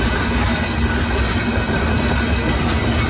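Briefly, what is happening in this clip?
Loaded limestone hopper cars of a Union Pacific freight train rolling steadily past at a grade crossing: an even, unbroken noise of steel wheels on the rails.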